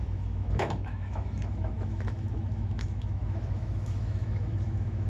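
A steady low machine hum with a few light knocks and scrapes, the loudest about half a second in, as a heavy rubber power cable is pulled and handled.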